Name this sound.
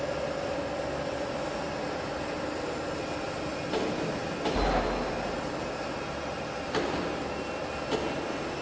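factory machinery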